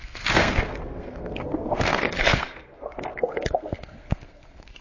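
Water sloshing and splashing in two louder surges in the first three seconds, then scattered small clicks as it settles.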